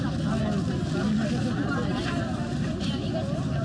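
Voices and crowd chatter at a busy night-market food stall, over a steady low background rumble.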